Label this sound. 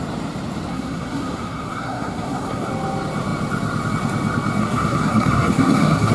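train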